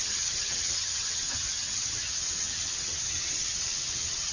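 A steady hiss with faint, uneven low bumps beneath it; no distinct event stands out.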